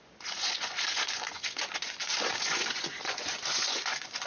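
Foil wrapper of a baseball card pack crinkling and crackling as it is handled and torn open. The crinkling starts about half a second in and goes on irregularly.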